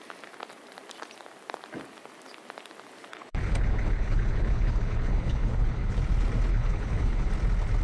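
Light patter of raindrops and drips on wet ground. A little over three seconds in, a sudden cut brings in the loud, steady rumble of a small van's engine and road noise, heard from inside the cabin.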